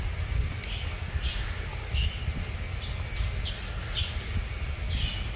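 A bird chirping repeatedly, short falling chirps a little under a second apart, fainter near the end, over a steady low rumble.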